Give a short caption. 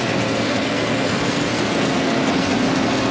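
John Deere cotton picker running steadily while harvesting cotton: a loud, even engine and machinery drone with a low hum.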